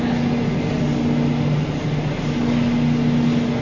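Steady low hum of supermarket refrigerated display cases, with a few fixed tones that fade in and out over an even noise.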